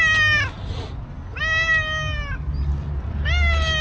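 Black-and-white domestic cat meowing three times, about a second and a half apart, each meow high-pitched and dropping a little at the end.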